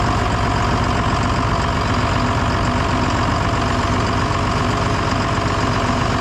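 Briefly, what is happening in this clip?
A John Deere loader tractor's diesel engine running steadily, heard from the operator's seat.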